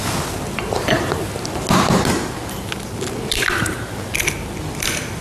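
A metal spoon clinks sharply against a glass mixing bowl with a short ring, then a few soft clicks and cracks as an egg is broken over the bowl and a shredded chicken and egg mixture is stirred.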